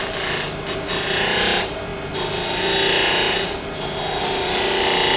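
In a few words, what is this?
wood lathe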